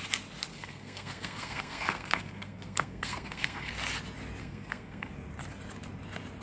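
Foam packaging being pulled off a small cardboard box by hand, and the box handled on a table, with scattered light rustles and clicks.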